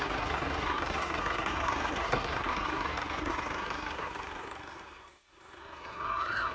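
The small motor of a homemade mini toy tractor running steadily with a fast, even hum, as it pulls a trailer. It fades out briefly about five and a half seconds in and comes back. A short whistle-like chirp follows soon after.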